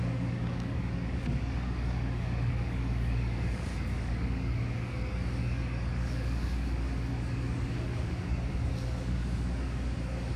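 Steady low drone of city traffic and engines, with a constant hum and a faint outdoor wash over it; a single small click comes about one and a half seconds in.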